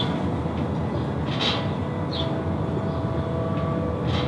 Soundscapes > Nature
Garden Recording 1
A random recording from my back garden. Day time. Cutlery being put down, cars passing by, overhead plane passing, birds, and a garden ornament being pushed around in a circle from the wind can be heard. Dual mono recording with a Shotgun mic.